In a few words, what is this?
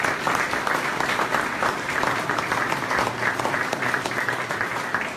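applause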